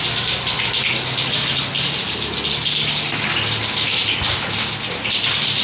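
Wet squelching and trickling as limes are squeezed by hand over raw mackerel scad in a plastic basin and the juice is rubbed into the fish, with a few small clicks.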